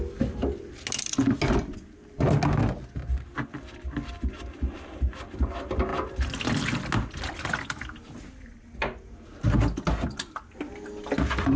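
Water splashing from the opened drain pipe of a grease-clogged kitchen sink into a plastic bucket, amid irregular knocks and clatter of handling under the sink.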